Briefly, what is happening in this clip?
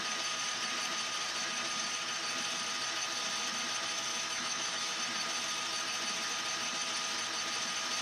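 Metal lathe running steadily while its cutting tool takes a continuous cut on a metal tube, throwing off stringy chips. A constant mechanical whir of the lathe's gearing with steady high tones.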